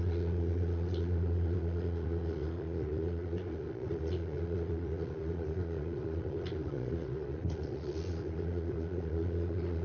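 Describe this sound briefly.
A steady low hum under soft eating sounds as ripe mango slices dipped in salt and chili are bitten and chewed.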